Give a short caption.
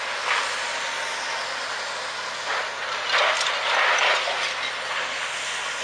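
Tracked demolition excavator tearing down a brick house with its grab: several bouts of crashing and crunching as masonry and rubble break and fall, over the faint low hum of the excavator's engine.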